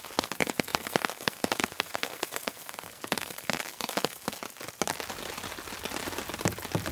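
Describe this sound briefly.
Rain falling on a tarp overhead: a dense, steady patter of many small drop hits.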